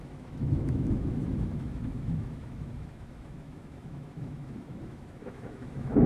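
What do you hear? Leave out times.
Thunder rumbling in two rolls.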